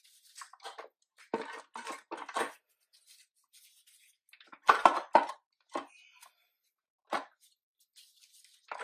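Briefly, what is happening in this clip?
Metal parts of a Mitsubishi DCT470 dual-clutch transmission clinking and knocking as gear sets and components are handled and worked into place in the case: irregular clicks and clunks in clusters.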